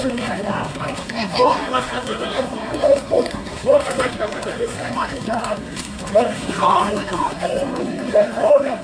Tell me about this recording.
… a few minutes from a long speech by a local pastor…